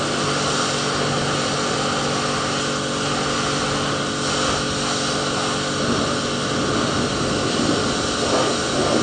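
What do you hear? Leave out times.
Electric pressure washer running steadily: the pump motor's constant hum with the hiss of the water jet.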